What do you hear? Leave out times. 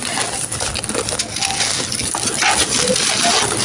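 Dry, gritty red sand-cement clumps crunching and crumbling in bare hands: scattered crackles.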